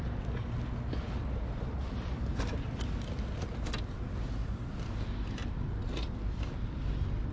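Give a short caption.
A vehicle running steadily, with a low hum and road or rattling noise.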